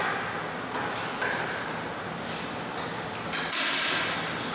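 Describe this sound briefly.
Low voices talking in a large, echoing hall.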